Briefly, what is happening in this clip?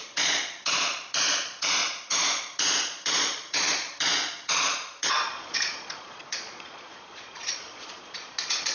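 A hammer driving a 7-inch steel wedge anchor into the concrete slab.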